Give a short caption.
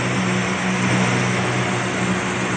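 PRODIY Artic USB mini evaporative air cooler's fan running, a steady hum under a wash of air noise.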